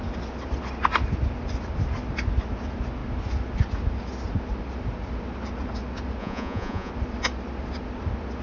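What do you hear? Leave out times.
Hands handling paper in a notebook: pages and paper sliding and rustling, and an instant photo slipped into a film pocket sticker, with soft bumps against the desk and a few brief crisp rustles.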